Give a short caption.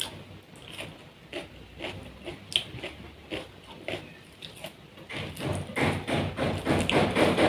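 Close-miked eating sounds: soft chewing and fingers working rice and fried food on a plate, with scattered small clicks and squishes.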